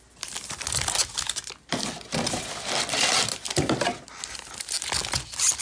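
Foil wrappers of Magic: The Gathering Core Set 2021 booster packs crinkling and rustling in repeated bursts as a handful of packs is pulled from the box and spread out by hand.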